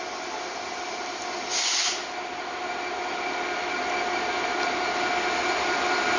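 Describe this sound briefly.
Class 66 diesel-electric locomotive, with its two-stroke EMD V12, running light engine and approaching: a steady engine drone with held tones that grows steadily louder as it draws near.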